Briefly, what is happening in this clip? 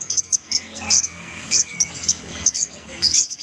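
A flock of Fischer's lovebirds chattering together in an aviary, a dense run of rapid, high, shrill chirps that goes on without a break.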